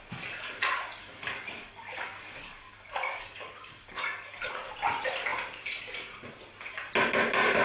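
Water sloshing and splashing in a plastic bucket as it is scooped and handled by hand, with knocks from the bucket. The splashing and knocking get louder and busier near the end.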